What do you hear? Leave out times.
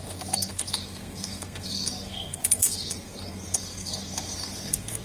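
Loose plastic and metal dashboard parts clicking and clattering as they are handled with a screwdriver inside the car.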